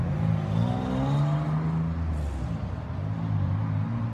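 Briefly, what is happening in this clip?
WaterCar amphibious vehicle's engine driving on land, revving up and falling back again and again as it accelerates and slows.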